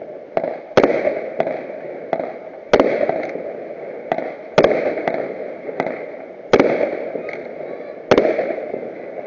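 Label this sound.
fireworks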